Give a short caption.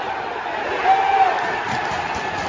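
Football stadium crowd shouting, with several nearby fans' voices rising and falling loudly over a steady crowd din.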